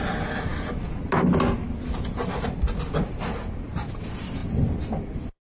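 Kitchen knife scraping through puff pastry onto a wooden cutting board. A sharp knock on the board comes about a second in, then light rubs and taps as the cut dough pieces are slid across the board.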